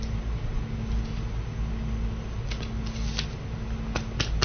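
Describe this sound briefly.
Scattered light clicks and taps from handling baseball cards and their packaging, over a steady low hum.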